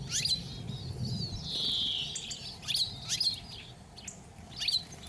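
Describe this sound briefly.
Small songbirds calling repeatedly at a seed feeder.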